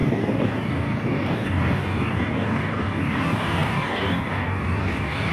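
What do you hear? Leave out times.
Steady low engine hum and road noise of a moving vehicle, heard from on board, with some wind on the microphone.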